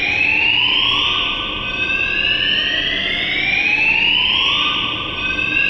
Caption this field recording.
A fire alarm rings in an underground car park, causing an hurly-burly.